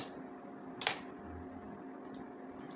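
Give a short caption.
Computer keyboard keystrokes: a couple of separate key clicks.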